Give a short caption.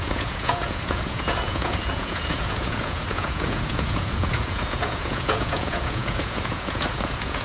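Steady rain falling, with many individual drops pattering and dripping, and a few faint bird chirps.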